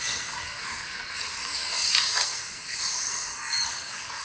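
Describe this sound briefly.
A loaded CSX coal train receding, its steel wheels on the rails making a steady hiss.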